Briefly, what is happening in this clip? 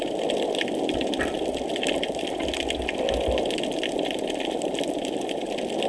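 Underwater noise picked up by a hydrophone near a pier: a steady, machine-like drone with a dense, fast crackle of tiny clicks over it.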